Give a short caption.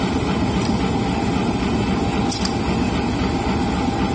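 CC201 diesel-electric locomotive idling with a steady drone and a held whine, with a few sharp clicks now and then.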